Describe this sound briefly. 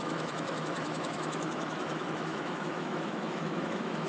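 Eight-line V-fold facial tissue interfolding machine running steadily: a continuous, dense mechanical noise with a faint steady tone above it.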